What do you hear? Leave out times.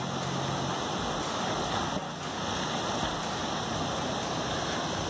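River water rushing steadily over a shallow rocky stretch: a loud, even hiss.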